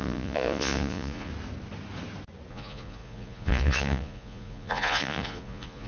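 Hotel room door being opened and shut: a click about half a second in, then two heavy thuds, the loudest about three and a half seconds in and the other a second and a half later.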